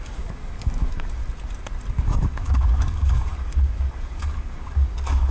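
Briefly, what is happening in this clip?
Live trout being netted and tipped into a white bucket of water: splashing and dripping.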